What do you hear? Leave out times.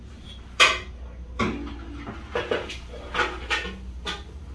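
Oven door opened and a metal baking tray slid onto the oven rack.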